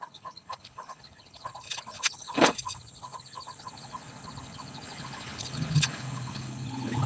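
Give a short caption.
Scattered knocks and clinks of hand work at the top of an engine that is not running, as oil is poured in and the bottle and filler are handled. Chickens can be heard in the background.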